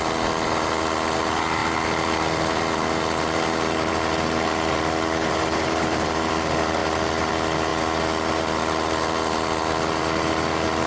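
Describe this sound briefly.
A 32cc two-stroke Craftsman string-trimmer engine, converted into an outboard motor, runs at a steady speed under load as it drives the canoe.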